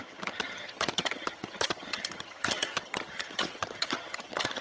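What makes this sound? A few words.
camera handling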